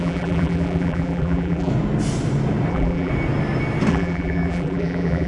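Paris Métro MP14 CC rubber-tyred train coming to a stop at the platform, with a steady low hum and rumble. A few short hisses of air and a thin high squeal come in the second half.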